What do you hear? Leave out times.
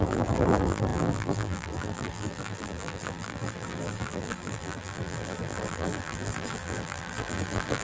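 Kathiyawadi horse's hooves clip-clopping in a quick, steady rhythm as it is ridden.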